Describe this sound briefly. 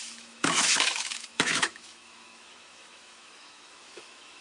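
Packed frost and ice in a freezer being chipped and scraped with a wooden-handled metal tool. It is a run of rapid crunching, grating strokes.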